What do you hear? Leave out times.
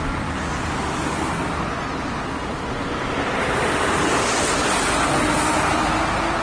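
Farm tractors driving past in a convoy, their diesel engines running with a steady low drone and tyre and road noise.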